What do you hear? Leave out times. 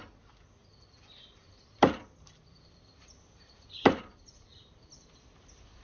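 Axe chopping into wood.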